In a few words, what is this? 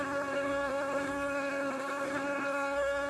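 electric motor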